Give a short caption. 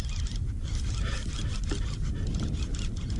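Wind buffeting the camera's microphone on open water: a loud, steady low rumble.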